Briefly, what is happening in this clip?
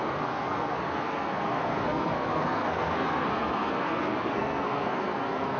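Steady road-traffic noise from passing motor vehicles.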